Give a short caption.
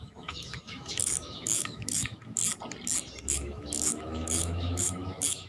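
Fugu Tora 4000 spinning reel being put back together by hand after greasing: scattered small metallic clicks and taps as its parts are fitted.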